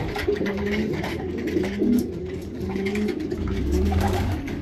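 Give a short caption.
Racing pigeons cooing in the loft, with repeated low coo phrases from several birds.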